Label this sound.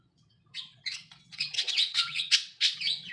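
budgie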